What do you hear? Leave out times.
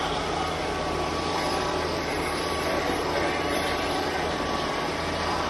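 Kubota BX23S tractor's three-cylinder diesel running steadily under load while its front-mounted snowblower churns and throws heavy wet snow, heard from inside the cab.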